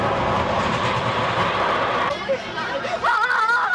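Lazer steel looping roller coaster train running along its track with a loud, steady rumble that drops away a little over two seconds in. Near the end a high, wavering voice is heard.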